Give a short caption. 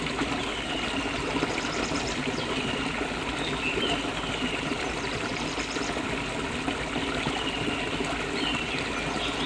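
Steady sizzling of chicken pieces and coconut oil frying on a fire-heated flat stone.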